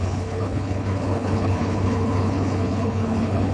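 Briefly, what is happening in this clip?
Diesel engine of a Hitachi Zaxis 210F amphibious excavator running steadily while the machine works and travels on its pontoon tracks.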